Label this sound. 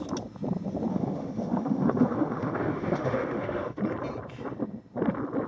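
wind noise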